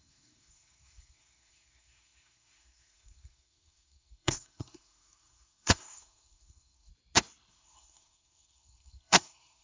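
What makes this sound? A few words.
fireworks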